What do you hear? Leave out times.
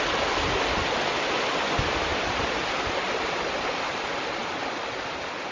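Mountain creek rushing over granite slabs in small cascades.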